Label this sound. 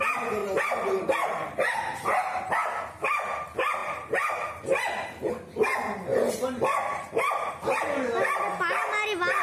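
dog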